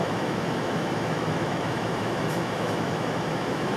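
Steady room tone in a small hall: an even hiss with a faint low hum, and a faint short rustle about two and a half seconds in.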